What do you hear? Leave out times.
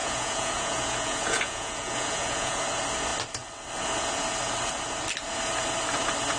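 KitchenAid tilt-head stand mixer running steadily on a low speed, its flat beater turning through dough in a stainless steel bowl. A few sharp taps are heard as eggs are cracked in.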